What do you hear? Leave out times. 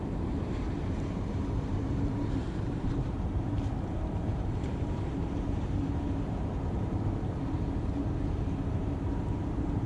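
Steady engine drone with an even low hum throughout.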